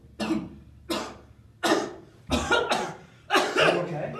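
A young man's acted smoker's coughing fit: about six harsh coughs, the later ones longer and running together.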